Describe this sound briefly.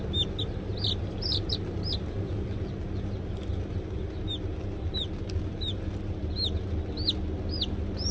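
Young chick peeping.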